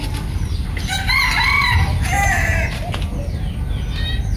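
A rooster crowing once, beginning about a second in, over a steady low rumble. Fainter, shorter bird chirps follow near the end.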